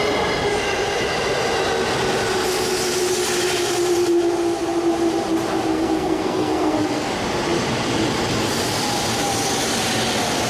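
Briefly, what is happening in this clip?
JR East E231 series 800-subset electric train's Mitsubishi IGBT-VVVF inverter, the 'ghost inverter', whining while braking, over rolling wheel and rail noise.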